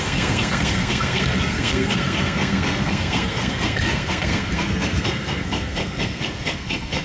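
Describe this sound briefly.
Steam-hauled passenger train moving off.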